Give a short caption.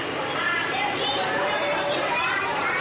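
A group of young children chattering and calling out at play, many high voices overlapping without a pause.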